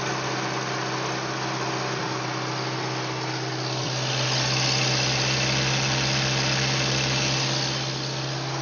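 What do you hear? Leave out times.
Bobcat 610 skid steer's engine running steadily just after a cold start on the choke.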